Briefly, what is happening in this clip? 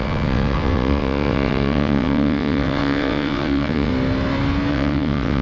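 KTM RC390 single-cylinder engine accelerating at highway speed, heard from the rider's helmet with wind rush.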